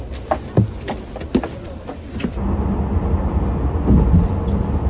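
Footsteps on the steps of an idling bus, short knocks over a low engine rumble. About halfway through it cuts to the steady drone of the bus driving on the highway, heard inside the cabin.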